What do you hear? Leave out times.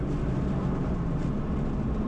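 Tuned Mk7 Golf GTI's turbocharged 2.0-litre four-cylinder heard from inside the cabin, pulling under throttle.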